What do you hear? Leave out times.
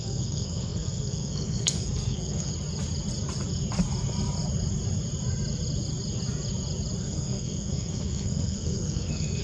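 Steady chorus of insects in a high, pulsing trill over a low background rumble.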